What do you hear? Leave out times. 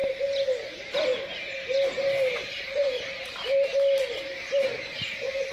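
Doves cooing over and over in short, arched, low notes, often in pairs, with small birds chirping and twittering higher up.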